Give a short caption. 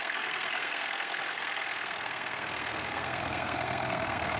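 Engine of a small vintage International tractor running steadily while pulling a mounted plough through the furrow.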